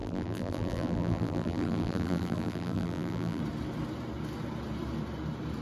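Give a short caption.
Small box fan running, with a steady motor hum and the rush of air through its blades, and a rattle from its grille.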